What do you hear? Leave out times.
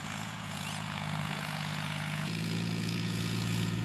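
John Deere tractor's diesel engine running steadily under load while it works the field.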